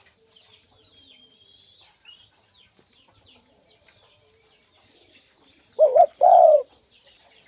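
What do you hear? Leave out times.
Spotted dove cooing.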